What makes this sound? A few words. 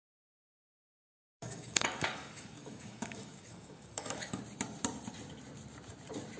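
whisk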